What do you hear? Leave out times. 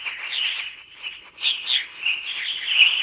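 Small birds chirping and twittering in quick, high calls.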